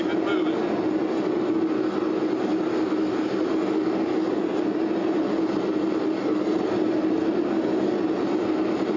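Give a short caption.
Propane forge burner running with a steady rushing noise and a low hum, heating a Damascus knife blade to quench temperature.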